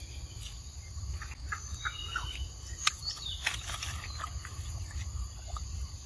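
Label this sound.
animal calls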